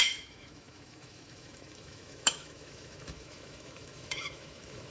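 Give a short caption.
Raw chicken pieces being tipped into a pot of potatoes cooking in curry paste and oil, with a faint, steady sizzle. Four sharp knocks on the pot break in.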